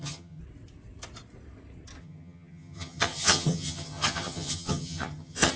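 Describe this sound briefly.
A blue-and-gold macaw scrambles and flaps on the plastic casing of a wall air conditioner. Faint clicks come first.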